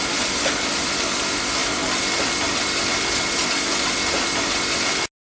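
Kärcher pressure washer running steadily as it flushes a downpipe through a pipe-cleaning hose, with dirty water gushing out of the downspout outlet. The sound cuts off abruptly about five seconds in.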